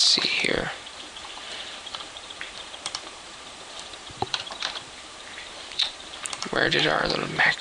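Computer mouse clicking as windows are switched: a few faint clicks and one sharper click about five and a half seconds in. A brief wordless murmur of a man's voice comes just after it.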